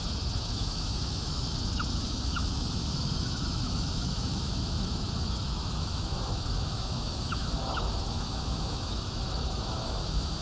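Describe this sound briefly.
Marsh-pond ambience.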